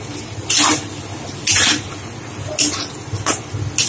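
Spatula stirring and scraping thick, wet masala paste in a kadai as it is fried down (kosha). There are about six short, wet strokes, roughly one a second and closer together near the end.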